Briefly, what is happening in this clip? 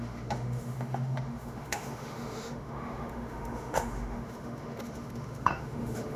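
Wooden spoon and chopsticks clinking and scraping against a stainless steel bowl while noodles and rice are eaten, with several sharp clicks.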